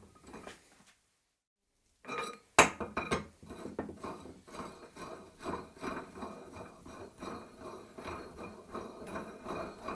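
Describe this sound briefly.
Clinking and clattering as spacers, an alignment disc and a locking nut are set onto the threaded center post of a Pittsburgh Automotive mini tire changer. After a brief silent gap, a steady rapid rattle follows as the locking nut is spun down the threaded post to clamp the wheel.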